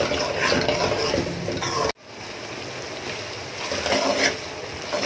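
Metal ladle stirring and scraping through chicken karahi masala in a steel pan, over a steady hiss of the masala frying in oil. The sound cuts out abruptly about two seconds in and returns quieter.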